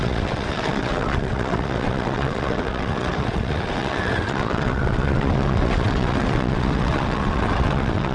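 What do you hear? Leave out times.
GhostRider wooden roller coaster train running at speed: a loud continuous rumble and rattle of the train on its wooden track, with heavy wind on the microphone and a few sharp knocks as the cars jolt along the track.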